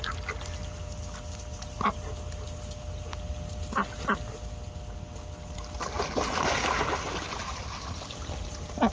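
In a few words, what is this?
duck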